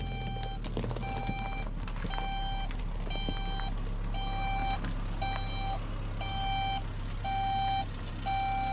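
Pickup truck reversing with its reverse alarm beeping at a steady pace, a little more than one beep a second, over the low hum of its engine running. The beeping and engine hum stop shortly before the end.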